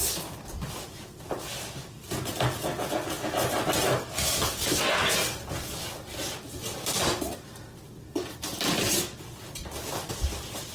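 A large cardboard box and its packing being handled: rustling and scraping as hands work inside the box, with a few short knocks, the sharpest about seven and eight and a half seconds in.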